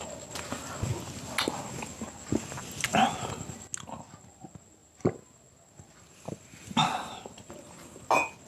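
Close-miked eating sounds from a quail balut mukbang: wet chewing and slurping, broken by a few sharp clicks of tableware. Midway it goes quiet while he drinks from a glass of water, with one sharp click.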